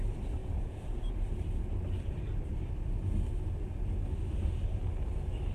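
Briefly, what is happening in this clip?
Passenger train running along the track, a steady low rumble heard from inside the carriage.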